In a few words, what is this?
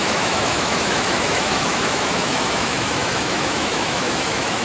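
rain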